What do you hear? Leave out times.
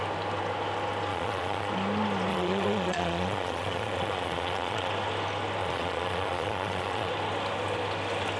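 Chicken pieces for adobo sizzling as they fry in a pan, with an occasional sharp click of a metal ladle against the pan, over a steady low hum.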